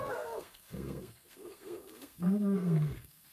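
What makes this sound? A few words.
lion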